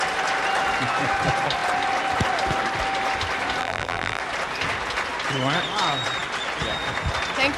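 Audience applauding steadily, with a few voices faintly heard in the crowd about five and a half seconds in.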